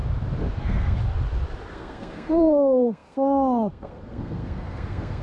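Wind buffeting the microphone over the sound of surf. About two and a half seconds in, a voice gives two drawn-out calls, each falling in pitch; these are the loudest sounds.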